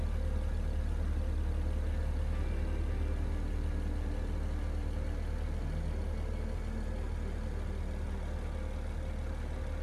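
BMW E60 535i's N54 twin-turbo straight-six idling steadily with its hood open, after a valve cover gasket replacement.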